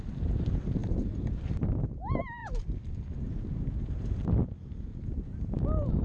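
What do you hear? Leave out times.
Mountain bike rattling and bumping down a rough dirt trail, with wind buffeting the camera microphone as a steady low rumble. A few brief pitched sounds rise and fall over it.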